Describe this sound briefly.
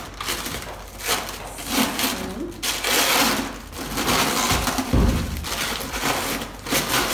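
Clear plastic wrapping crinkling in repeated bursts as it is pulled off a stainless-steel juicer part.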